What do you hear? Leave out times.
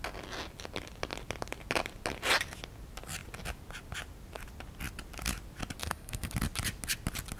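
Close-miked handling of a laptop power adapter and its rubber cables: quick scratchy rustles and small plastic clicks as the cord is turned and rubbed.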